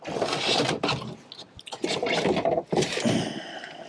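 Fishing rods in fabric socks being handled in a boat's under-floor locker: a run of scraping and rustling with knocks as the rods are pushed in and pulled out.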